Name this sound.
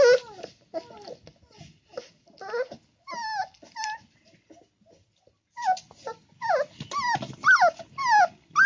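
puppy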